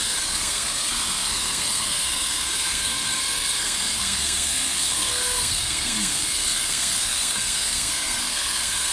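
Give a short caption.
Handheld hair dryer blowing steadily on its motor and fan, a continuous rushing hiss.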